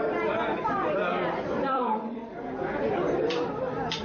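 People talking and chattering in a reverberant room between songs of a live band set. A single sharp click comes near the end.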